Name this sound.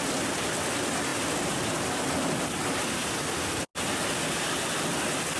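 rain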